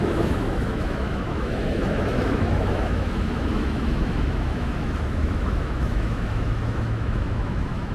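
City street ambience: a steady traffic rumble with no single event standing out.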